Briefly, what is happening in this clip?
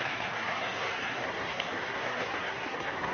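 Floodwater running across a road: a steady rushing wash of flowing water.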